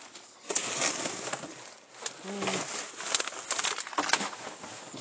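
Plastic trash bags crinkling and rustling as gloved hands dig through them, in irregular bursts of crackling that start about a second in.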